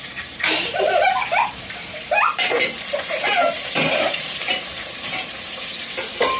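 Small children's voices in short, high-pitched bursts of chatter and laughter, with a few sharp clicks or knocks in the middle and a brief steady tone near the end.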